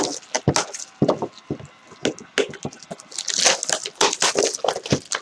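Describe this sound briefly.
Plastic wrapping and cardboard of a trading card box being torn open and handled. Crinkling and tearing come in irregular bursts, with many sharp cracks and clicks.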